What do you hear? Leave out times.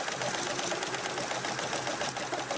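Richpeace roll-to-roll multi-head embroidery machine stitching, a fast, steady mechanical clatter of needle strokes.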